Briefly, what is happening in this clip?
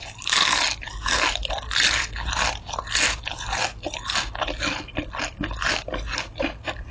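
Close-miked crunching and chewing of deep-fried shrimp heads: runs of crisp crunches with short pauses between mouthfuls.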